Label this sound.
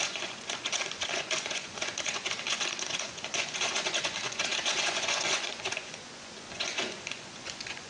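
plastic sachet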